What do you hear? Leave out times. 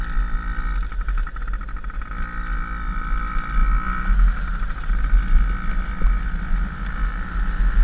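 Dirt bike engine running while riding over grass.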